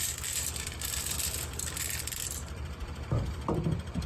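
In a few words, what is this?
kibble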